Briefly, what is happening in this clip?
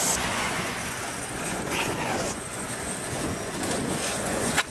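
Skateboard wheels rolling over rough street pavement. Sharp clacks from the board, tail pops and landings, break in several times across a run of short clips.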